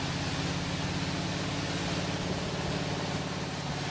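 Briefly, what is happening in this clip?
Towboat engine running under way.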